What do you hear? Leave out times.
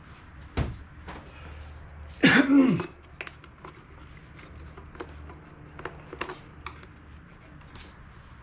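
Scattered small clicks, taps and clinks of a screwdriver and hand tools working at a push mower's metal and plastic parts, over a steady low hum.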